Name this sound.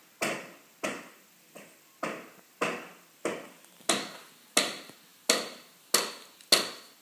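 clicks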